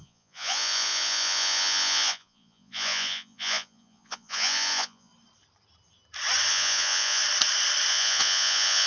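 Electric hand drill boring through bamboo tubes: a run of about two seconds, then several short bursts on the trigger, a pause, and steady drilling from about six seconds in. Each start rises in pitch as the motor spins up.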